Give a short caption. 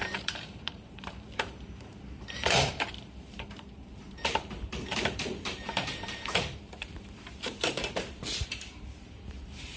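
Aluminium window profile and its fittings knocking and clicking as they are handled and fitted into place: irregular sharp clicks.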